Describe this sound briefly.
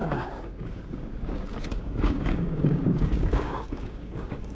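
Marin Rift Zone 3 full-suspension mountain bike descending a dirt forest trail at speed: tyres running over dirt and roots, with the chain and frame rattling and knocking at every bump, heard from the bike-mounted action camera.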